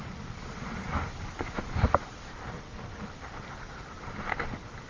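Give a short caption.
Popping for giant trevally from a boat.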